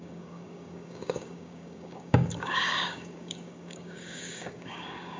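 A person chewing and eating rice by hand, with small wet mouth sounds and one sharp knock about two seconds in.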